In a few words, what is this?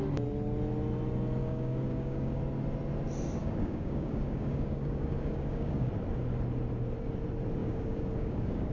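motorcycle engine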